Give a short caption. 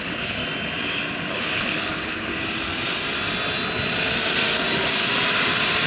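Gas turbine of a scale Sikorsky S-64 Skycrane RC model helicopter running up on the ground, with its rotors turning.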